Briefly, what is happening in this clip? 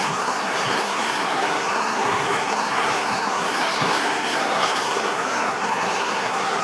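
Handheld gas blowtorch burning with a steady roaring hiss as its flame browns melted cheese. The tone of the hiss shifts slightly as the torch is moved over the dish.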